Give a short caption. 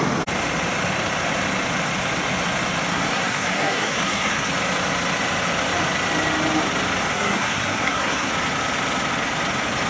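Heavy diesel log trucks hauling loaded log trailers drive past, a steady engine drone with tyre and road noise.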